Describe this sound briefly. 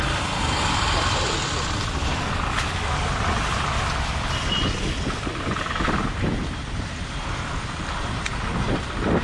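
Road traffic: vehicle engines running and passing in a steady, loud rumble, with faint voices in the background.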